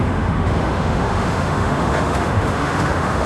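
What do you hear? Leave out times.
Steady car road and engine noise heard at the window of a moving car.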